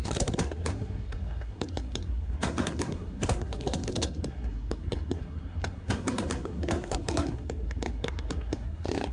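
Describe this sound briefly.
Fireworks display.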